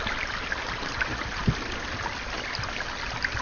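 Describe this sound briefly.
Small forest stream trickling steadily, with faint scattered ticks of dripping water.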